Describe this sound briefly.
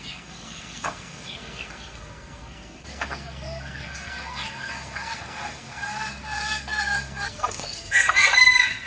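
Domestic chickens clucking while pecking scattered grain, with many quick beak taps on hard ground.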